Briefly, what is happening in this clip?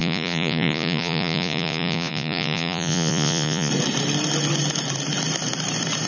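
Stick (arc) welding on the steel plate of an excavator bucket: the arc crackles steadily as a bead is run, over a low steady hum.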